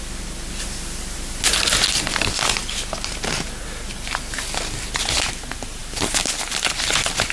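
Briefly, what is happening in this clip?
Thin paper instruction leaflet from a Kinder Surprise egg crinkling and rustling as hands handle and unfold it, in scattered short bursts.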